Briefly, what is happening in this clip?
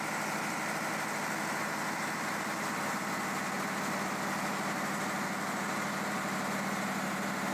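Large Lister diesel generator engine running steadily at constant speed, a continuous hum with a strong low drone and no change in pitch.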